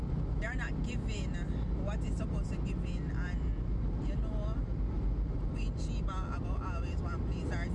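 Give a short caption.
Car road and engine noise heard from inside the cabin at highway speed.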